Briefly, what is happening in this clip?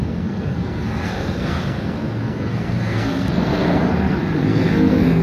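Street background noise: vehicle engines running and passing, with wind buffeting the microphone.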